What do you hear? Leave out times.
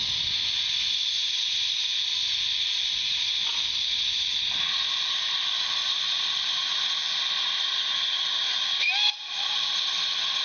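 GWR 2884-class 2-8-0 steam locomotive hissing steadily with steam blowing off while it stands.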